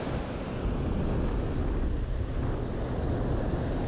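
Ocean surf breaking and washing up the sand, a steady rush of white water, with wind buffeting the microphone.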